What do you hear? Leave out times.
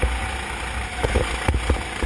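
Go-kart engine running at racing speed, heard from an onboard camera, its note rising and falling as the kart accelerates out of corners and lifts into them. Heavy wind rumble on the microphone, with several sharp gusts or knocks.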